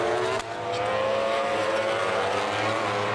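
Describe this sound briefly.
MotoGP racing motorcycles' 1000 cc four-cylinder four-stroke engines running at high revs, their notes rising and falling as the bikes brake, shift and accelerate through a corner.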